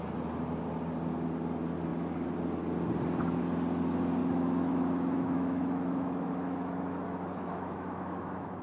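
CrossCountry Class 220/221 Voyager diesel multiple unit running along the platform, its underfloor diesel engines giving a steady drone. The drone swells as the train draws near and fades near the end.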